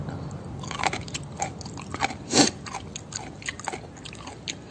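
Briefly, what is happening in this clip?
A person chewing a mouthful of spicy pounded water-spinach salad close to the microphone, with irregular crunches as the raw stems are bitten through.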